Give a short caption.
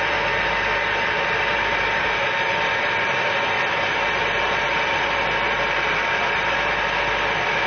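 Hand-held hair dryer running steadily.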